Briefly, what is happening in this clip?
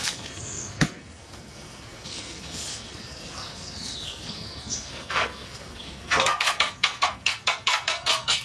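Birds chirping over a steady background.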